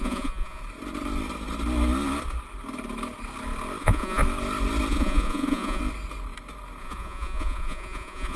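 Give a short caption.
Dirt bike engine revving up and falling back again and again as it is ridden over rough forest trail, with rattles and sharp knocks from the bike bouncing over roots and ruts.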